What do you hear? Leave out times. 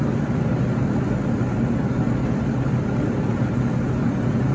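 A steady low hum with an even hiss over it, the sound of a heater running.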